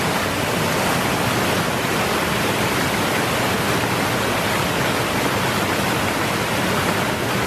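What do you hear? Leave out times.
Waterfall rushing loudly and steadily, its flow high in spring.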